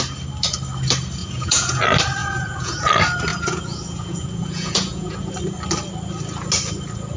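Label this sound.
pig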